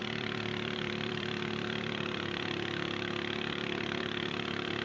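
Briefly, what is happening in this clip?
Garden pulling tractor engine running at a steady speed, gradually growing louder.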